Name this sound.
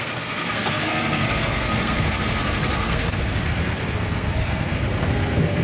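boat engine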